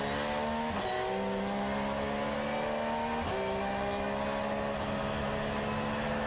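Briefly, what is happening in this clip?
Car engine heard from inside the cabin while driving. Its pitch climbs slowly, drops back several times as gears change, and holds steady while cruising, over a background of road and tyre noise.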